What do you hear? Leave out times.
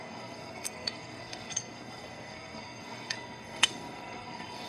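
Steel wrench clinking on the bolts and cast-iron frame of a lathe steady rest as it is tightened.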